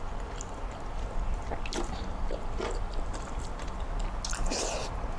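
Close-up chewing of pork, vegetables and rice, with wet mouth clicks and smacks, while food is picked up from the plate by hand; a brief louder crackle about five seconds in.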